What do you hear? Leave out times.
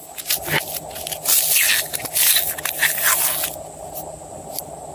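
Hands handling a plastic toy container: a few light clicks.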